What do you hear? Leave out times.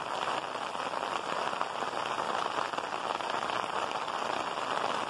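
Heavy rain falling steadily on clay-tiled rooftops, an even, unbroken patter.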